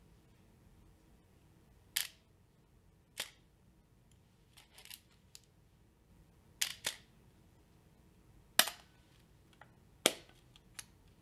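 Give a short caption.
Olympus OM-2n 35mm film SLR being operated.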